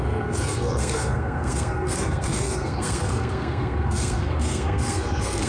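Kamisori straight razor scraping through lather and stubble on the second pass, a faint rasp with each short stroke, about two a second.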